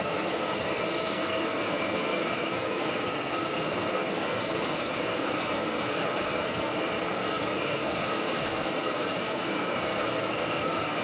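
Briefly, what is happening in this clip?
Milling machine running steadily, its spiral end mill cutting the flats of a hexagon on a metal fitting, with a steady whine over the cutting noise.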